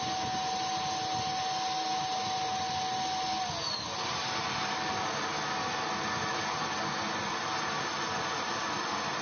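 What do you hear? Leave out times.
Buildskill Pro handheld electric paint sprayer running, spraying a fine mist: a steady rush of air under a steady whine.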